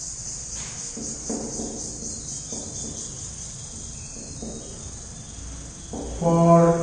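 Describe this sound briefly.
Crickets chirring steadily, a high pulsing trill.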